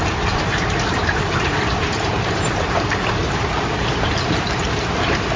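Rain falling steadily into a puddle and onto wet leaves and grass: an even hiss full of small drop ticks. One brief high peep sounds about halfway through.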